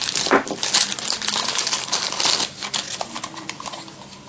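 Clear plastic bag crinkling as a small battery box is unwrapped from it by hand: a quick run of crackles that thins out over the last second or so.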